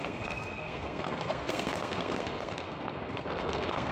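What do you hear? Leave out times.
Fireworks and firecrackers going off all around at once.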